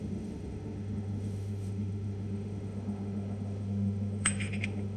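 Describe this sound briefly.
Stainless steel hex bolts clinking against each other and the table as they are handled.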